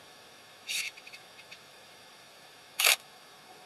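Nikon D5600 DSLR taking a shot: a faint high tick about a second in, then a single short shutter click about three seconds in.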